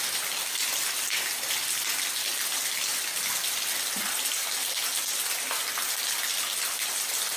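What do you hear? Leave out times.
Gentle rain: a steady, even hiss with scattered louder drops tapping at irregular intervals.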